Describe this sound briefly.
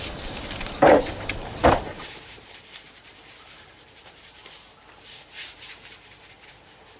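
Clanks and knocks of a metal bin's lid and long tongs during a smoky pottery firing: four or five sharp strikes over scraping and rustling.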